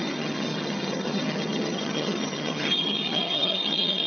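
Steady street-traffic din, with a vehicle horn sounding from about three seconds in.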